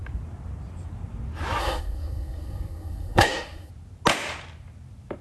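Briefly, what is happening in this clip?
Claw hammer driving steel T-nuts into pre-drilled plywood.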